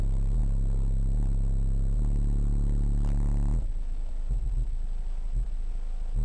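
Two Power Acoustik 15-inch car subwoofers in a custom ported box tuned to about 30 Hz play very loud, deep bass notes that change pitch every second or so. About three and a half seconds in, the steady notes break up into irregular low thumps and rattles, and the steady bass comes back near the end.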